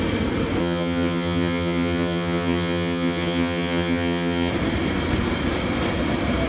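LPG gas burner running steadily under an inverted-dome rumali roti griddle: a constant low rushing noise.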